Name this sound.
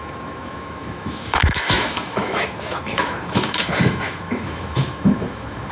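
hiss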